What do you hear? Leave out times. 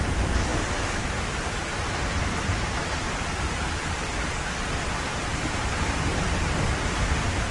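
Heavy rain pouring steadily in a thunderstorm, with low rumbling underneath.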